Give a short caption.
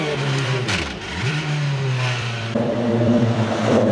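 Dallara F301 Formula 3 single-seater racing engine at full throttle, its pitch climbing and dropping again and again as it accelerates, shifts gear and brakes for the hairpins.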